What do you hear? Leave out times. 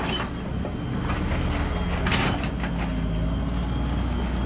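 Hydraulic excavator's diesel engine running, its pitch rising and falling with the load as the bucket digs and scrapes through wet mud and stones, with repeated clanks and scraping.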